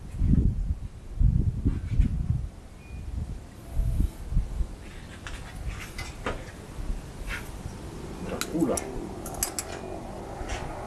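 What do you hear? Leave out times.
Hands working bonsai wire and tools around the twigs.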